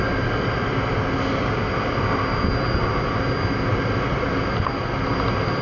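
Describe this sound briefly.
Niigata SPN-50 horizontal machining center running with its spindle turning unloaded at 1,000 RPM: a steady mechanical hum and hiss with a faint high whine.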